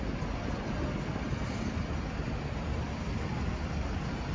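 Busy city-street road traffic: cars and lorries driving past in a steady, low rumble.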